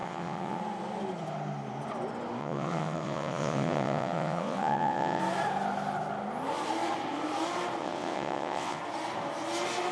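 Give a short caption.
Two drift cars in a tandem run, their engines revving up and falling back again and again as the drivers work the throttle through the slides, with tyres squealing on the tarmac.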